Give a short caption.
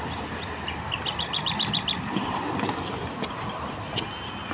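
Boxing sparring.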